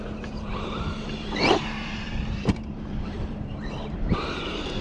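Losi Lasernut 4S brushless RC rock racer driving off across grass, its motor giving a rising whine about halfway through as it speeds up. There is a sharp click just after, over steady wind noise on the microphone.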